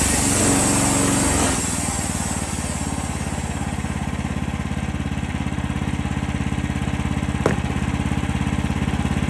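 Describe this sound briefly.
Wood-Mizer LX55 portable bandsaw mill running at full throttle with a steady hiss as its band blade cuts through a pine log.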